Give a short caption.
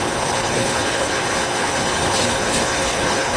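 Pressure washer spraying water onto a car windshield: a steady motor whine with the hiss of the spray.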